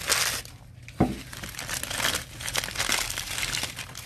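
Crumpled packing paper crinkling and rustling as it is handled and pulled away from glass paperweights, with one short, sharp knock about a second in.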